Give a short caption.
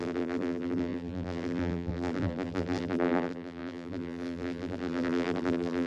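Mountain bike riding fast down a rough trail: tyres running over stones, the bike rattling and knocking throughout, with wind buffeting the microphone.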